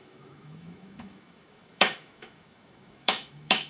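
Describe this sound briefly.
Santoku kitchen knife chopping down through a block of tofu, the blade knocking on a wooden cutting board. Three quick chops come first.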